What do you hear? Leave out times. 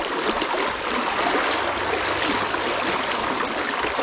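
Creek water flowing steadily over a shallow riffle, an even, unbroken rush of current.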